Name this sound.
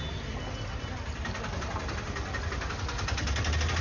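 vehicle engine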